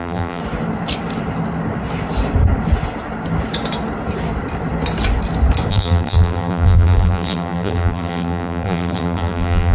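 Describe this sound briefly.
Close-miked eating by hand: wet chewing and mouth clicks, with fingers squishing and mixing rice and curry on steel plates.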